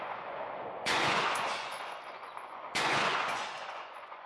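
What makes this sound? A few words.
carbine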